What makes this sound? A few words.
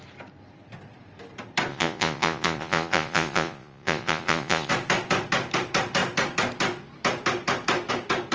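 hammer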